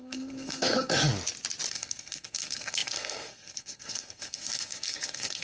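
Foil wrappers of Panini NBA Hoops basketball card packs crinkling and crackling as they are handled.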